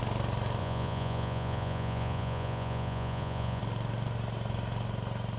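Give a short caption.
A 1999 MTD Yard Machines riding mower's 1994 12.5 hp Briggs & Stratton engine running steadily while mowing.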